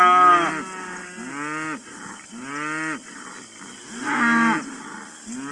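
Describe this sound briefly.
Herd of Hereford and Hereford-cross heifer calves, most of them weaned, mooing.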